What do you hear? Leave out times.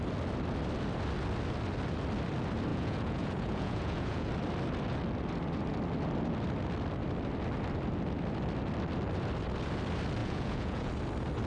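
Aerolite 103 ultralight in steady cruise: loud, unbroken wind rush over the open-cockpit microphone, mixed with the pusher engine's steady drone.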